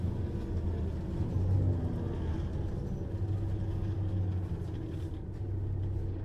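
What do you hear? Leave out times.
Diesel engine of a 2004 Mercedes-Benz O 530 Citaro bus with a ZF automatic gearbox, running under way.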